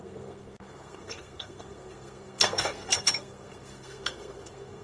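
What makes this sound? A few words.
file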